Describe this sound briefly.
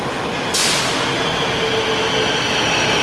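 Marmaray electric commuter train pulling into an underground station, a steady rumble growing louder with a whine that slowly falls in pitch as it slows.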